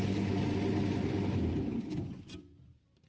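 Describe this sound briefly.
Electric fodder cutter's 1.7 kW single-phase motor and four-knife cutting disc running at speed with a steady hum.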